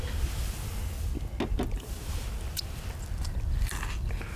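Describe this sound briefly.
Close-up biting and chewing of stir-fried Korean sundae sausage and vegetables.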